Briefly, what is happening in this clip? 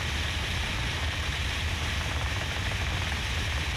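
NASCAR stock car's V8 at racing speed, heard as a loud, steady rush of wind buffeting and engine noise through a roof-mounted GoPro's microphone, with throttle lifts hard to make out.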